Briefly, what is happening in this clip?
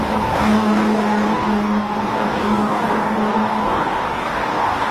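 Hand-pumped iK pressure sprayer hissing steadily as it sprays foam onto a car's body panels.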